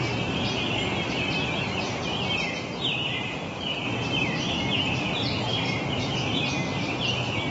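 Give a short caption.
Many small birds chirping and chattering together in a dense, unbroken morning chorus, over a steady low background noise.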